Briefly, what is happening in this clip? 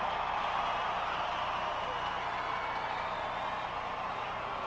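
Large concert audience cheering and shouting in a darkened amphitheatre while waiting for the band, a steady crowd roar that slowly fades.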